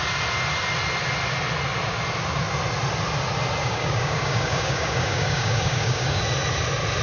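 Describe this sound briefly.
Boeing 767-300F freighter's twin General Electric CF6-80C2 turbofans spooling up to takeoff thrust.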